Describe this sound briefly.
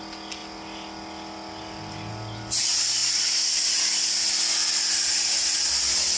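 Compressed-air spray gun spraying in two long bursts of steady hiss.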